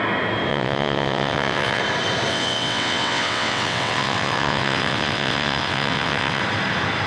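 Jet aircraft engine noise played through loudspeakers as part of a mock aircraft-carrier flight deck exhibit: a steady roar with a faint high whine over it.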